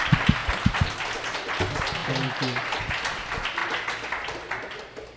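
Audience applauding, thinning out and fading toward the end. There are a few low thumps about half a second in and faint voices underneath.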